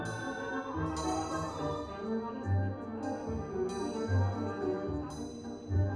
foyer, hotel piramida - tango, metal coat hangers